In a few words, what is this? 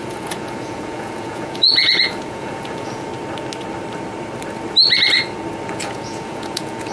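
bird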